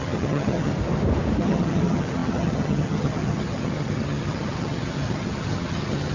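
Steady rain falling on foliage, with a low rumble of thunder through the first half that fades into the steady rain.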